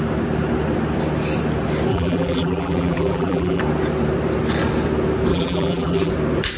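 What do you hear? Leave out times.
Hand-held PEX cutter snapping through blue PEX pipe.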